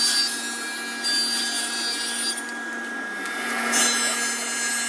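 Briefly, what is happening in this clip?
Table saw cutting spalted maple boards: the blade's steady whine under a rough cutting noise as the wood is fed through. Several separate cuts follow one another.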